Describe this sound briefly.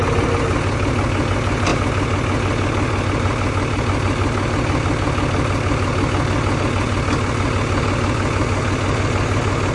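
John Deere tractor's diesel engine running steadily as the tractor drives slowly across grass, with a faint whine that comes and goes.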